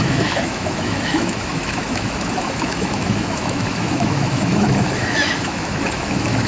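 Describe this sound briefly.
Shallow stream trickling over rocks, with the electric motor and gears of an RGT 86100 RC rock crawler whirring in uneven spells as it crawls over the rocks.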